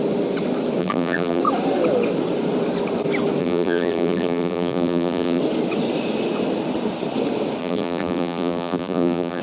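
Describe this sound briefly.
Outdoor background ambience: birds chirping, with children playing in the distance.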